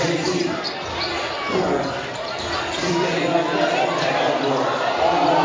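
A basketball bouncing on a hardwood gym court amid crowd chatter and voices.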